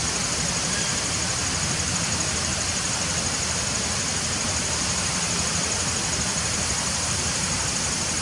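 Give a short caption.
Honeybees buzzing at the entrance of a nucleus hive: a steady low hum of many bees. A steady high-pitched insect chorus runs behind it.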